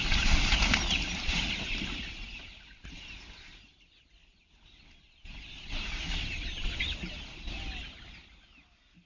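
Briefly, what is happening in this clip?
A large flock of Sonali chickens clucking and chattering together. The noise comes in stretches and drops to near silence a few times.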